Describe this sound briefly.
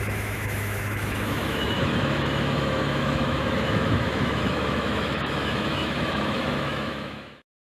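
Tractor engine running steadily as it drives along a lane pulling a disinfectant sprayer.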